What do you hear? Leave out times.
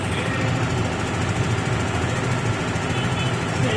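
A diesel engine running steadily, such as a tractor pulling a procession float, with people's voices mixed in.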